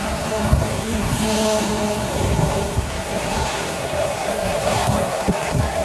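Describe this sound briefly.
Autel Robotics X-Star Premium quadcopter in flight, its electric motors and propellers making a steady whine.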